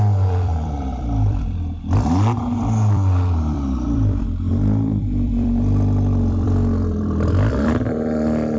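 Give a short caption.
Skoda Octavia 1.8 TSI's turbocharged four-cylinder engine revved over and over through an aftermarket split exhaust with dual tips, a stainless section and a Helmholtz resonator in place of the stock resonator.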